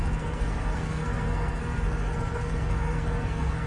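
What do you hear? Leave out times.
The Sea Ray's Mercruiser 7.4 V8 inboard engine idling with a steady low rumble, heard from the helm.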